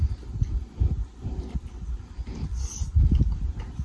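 Close-miked mouth sounds of a man chewing lobster tail meat in butter sauce: irregular soft, wet chewing and lip smacks, with one brief sharper smack about three seconds in.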